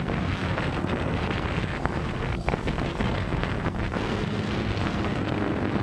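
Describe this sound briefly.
DJI Phantom quadcopter's motors and propellers droning, heard from the GoPro mounted on it, with wind buffeting the microphone. The hum shifts in pitch now and then as the throttle changes, over a thin steady high whine.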